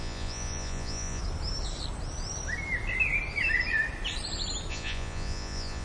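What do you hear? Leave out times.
Small songbird singing.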